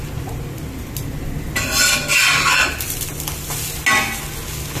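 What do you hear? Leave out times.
Steel spatula scraping and clinking on an iron tawa as a ghee-fried sandwich is turned over.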